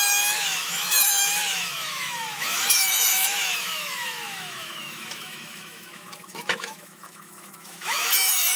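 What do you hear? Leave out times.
Makita DHS900 36 V brushless cordless circular saw cutting wood in repeated passes. Its motor pitch repeatedly sags and recovers.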